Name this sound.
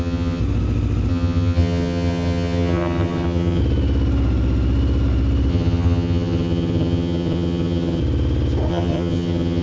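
motorcycle engine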